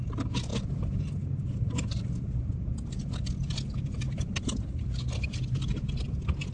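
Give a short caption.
Small irregular clicks and rattles of plastic zip ties and a mounting plate being handled and fitted onto the back of an LED headlight, over a steady low background hum.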